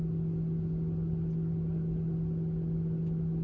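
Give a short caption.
Steady drone of a Boeing 737-700's CFM56-7B jet engines heard inside the passenger cabin, a constant low hum with a fainter higher tone over even rushing noise.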